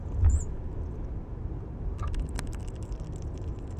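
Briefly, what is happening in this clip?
Steady low outdoor rumble with repeated deep thumps. About six short, high-pitched bird call notes are spread through it, along with a few sharp clicks.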